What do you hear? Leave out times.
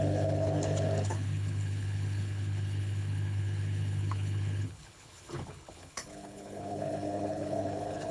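Panasonic front-loading washing machine tumbling a near-full load of wet linen: the drum motor runs with a steady hum.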